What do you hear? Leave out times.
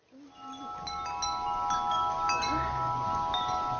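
Wind chimes ringing.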